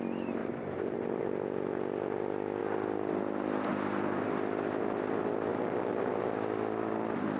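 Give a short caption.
Motorcycle engine heard from on board while lapping a track, its pitch climbing under acceleration and falling away into corners several times.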